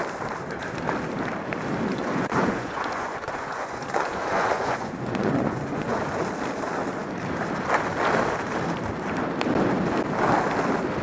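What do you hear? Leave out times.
Wind rushing over a helmet-mounted camera's microphone while skiing downhill, mixed with skis hissing and scraping on packed snow.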